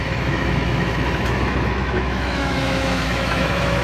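Kobelco hydraulic excavator's diesel engine running steadily under work, a constant low rumble with a hum.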